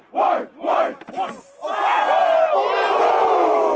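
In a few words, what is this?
team chant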